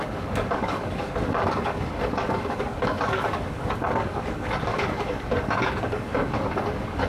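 A steady mechanical rumble with many irregular clicks and clatters.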